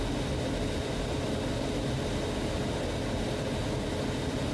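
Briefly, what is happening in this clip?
Steady cockpit noise inside an L-39 Albatros jet trainer in flight: the even rush of its turbofan and airflow, with a couple of held tones over it.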